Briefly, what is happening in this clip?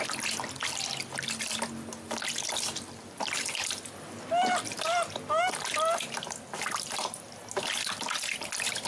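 Water splashing and dripping in a plastic tub as a hand scoops water over a baby monkey, in quick uneven splashes. A few short chirping calls are heard now and then.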